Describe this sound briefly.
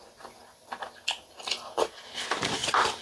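A person chewing squid adobo in coconut milk.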